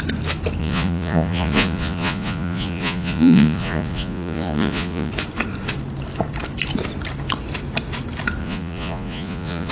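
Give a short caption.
Close-miked chewing of Kyoho grapes: a run of small mouth clicks and squelches as the grapes are bitten and chewed.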